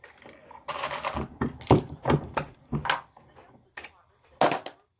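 Hornady Lock-N-Load Classic single-stage reloading press being cycled to resize and deprime 5.56 brass cases: a run of metallic clinks and knocks from the press and the cases, followed by two sharp clicks near the end.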